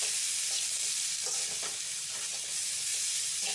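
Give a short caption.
Cauliflower, carrot, onion and green chilli sizzling in a hot metal pan with a steady hiss.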